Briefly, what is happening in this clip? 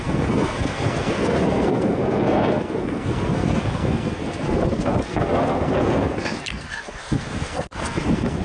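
Heavy wind noise buffeting a camera microphone carried on a small dog's back, a continuous rumbling rush that swells and dips.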